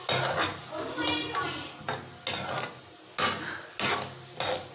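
Metal spatula stirring carrot strips in a hammered metal kadai, knocking and scraping against the pan about seven times at uneven intervals, over a light sizzle of the frying oil.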